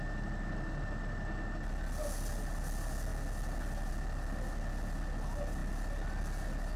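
A vehicle engine idling loudly and steadily, with a thin steady whine above it; the hiss grows brighter and a little louder about one and a half seconds in.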